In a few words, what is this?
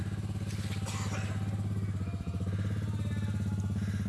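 ATV engine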